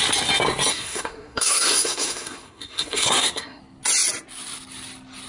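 A plastic shopping bag rustling and crinkling in four bursts as a hand rummages through it, with galvanized metal joist hangers and brackets clinking together inside.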